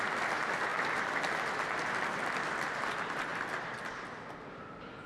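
Audience applauding with dense clapping that dies away over the last second or two.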